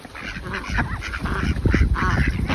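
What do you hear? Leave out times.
A flock of domestic ducks quacking and chattering as they crowd together eating scattered feed off muddy ground.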